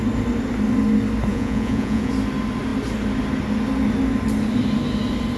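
Powder coating booth equipment running, a steady low mechanical drone with a strong hum, with a few faint ticks over it.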